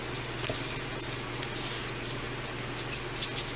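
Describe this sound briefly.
Soft rubbing and faint crackling of hands pressing a fabric leaf into two-part silicone mold putty, with a few light handling taps, over a steady low hum.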